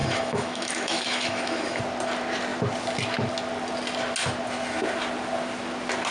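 Silicone mould being flexed and peeled off a chocolate-coated block: faint soft squishing and rustling with scattered small clicks and taps, the sharpest about four seconds in.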